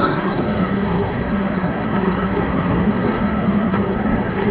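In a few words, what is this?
bicycle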